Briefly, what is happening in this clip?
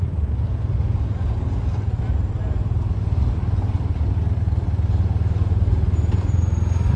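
Steady low rumble of city road traffic, cars and trams.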